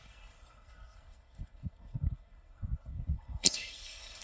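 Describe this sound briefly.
Consumer fireworks going off.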